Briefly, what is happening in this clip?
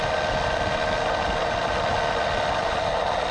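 Motorized bicycle's small engine running steadily at cruising speed, heard from the bike it is mounted on, with wind rush on the microphone.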